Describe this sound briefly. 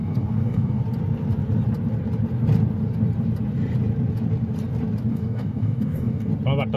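Cabin noise of a moving Piaggio Ape E-City FX electric three-wheeler: a steady low road rumble from the tyres on a rough rural road, with small rattles and knocks from the body.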